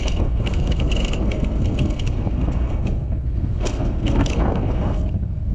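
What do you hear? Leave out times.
Mountain bike ridden fast on a dirt trail: wind rushing over the microphone and tyres rolling on dirt.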